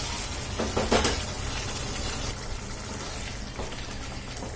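Thick potato curry gravy bubbling in a nonstick pan while a wooden spatula stirs it, with two short scrapes of the spatula about a second in.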